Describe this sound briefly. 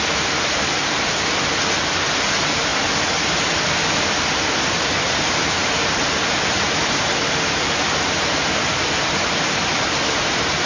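Rain falling steadily.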